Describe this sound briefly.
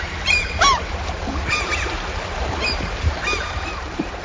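Waterbirds calling: many short calls that rise and fall, scattered and overlapping, over a steady low hum.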